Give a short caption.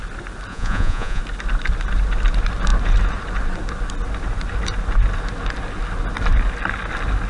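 Mountain bike riding down a snowy dirt trail: wind rumbling on the microphone over tyre noise and the rattle of the bike on bumps, with a few sharp knocks.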